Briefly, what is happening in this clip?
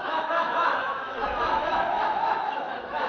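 Audience laughing together after a punchline.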